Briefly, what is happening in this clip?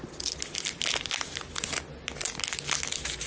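A small paper packet for a replacement watch crystal crinkling and rustling as fingers handle and open it, with light clicks and taps. The crackling comes in two spells.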